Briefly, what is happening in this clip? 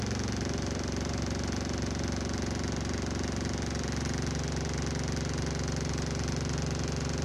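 A bus engine heard from inside the passenger cabin, idling steadily with a loud rattle; the owner puts the rattly idle down to a slightly blown exhaust.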